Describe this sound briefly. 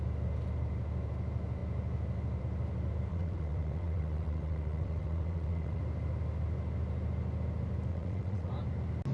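Steady engine and road drone of a moving vehicle heard from inside the cabin on a highway.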